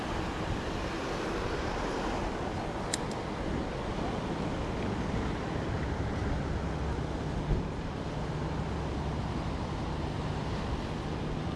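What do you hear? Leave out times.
Steady wind and rolling noise on a bike-mounted action camera during a ride, with road traffic running by in low swells. A couple of faint sharp clicks and one short knock are heard along the way.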